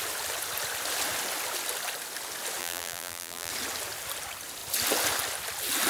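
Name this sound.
lake waves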